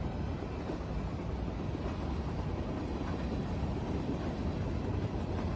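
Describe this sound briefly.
Freight train of covered grain hopper cars passing fast and close: a steady loud rolling noise of steel wheels on rail.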